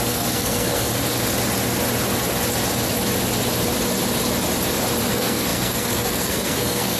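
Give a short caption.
Steady rush of circulating water with a low hum from saltwater aquarium pumps and filtration, unchanging throughout.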